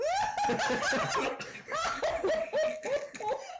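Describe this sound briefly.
An elderly woman laughing hard.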